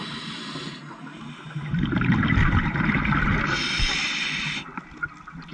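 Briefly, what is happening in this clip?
Scuba breathing heard underwater: a short hiss of inhalation through the regulator's demand valve.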